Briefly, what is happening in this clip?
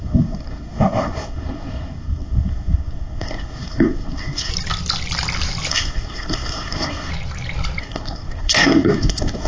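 Food prep by hand: meat sloshed and washed in a bowl of water.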